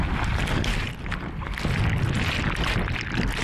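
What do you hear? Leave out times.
Seawater splashing and sloshing around a camera at water level on a bodyboard, with breaking waves churning.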